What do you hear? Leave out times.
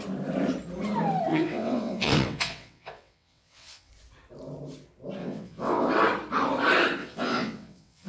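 Border Collie puppies play-fighting, growling and barking in irregular bursts.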